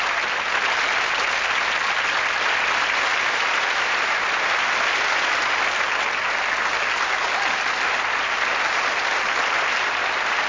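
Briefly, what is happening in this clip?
Studio audience applauding steadily.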